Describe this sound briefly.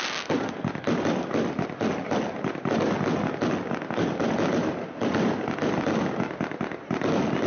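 Fireworks display going off.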